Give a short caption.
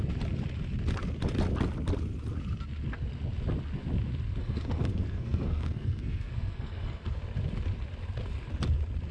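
Mountain bike rolling over a dirt singletrack: steady tyre rumble and rattling of the bike, with wind on the microphone.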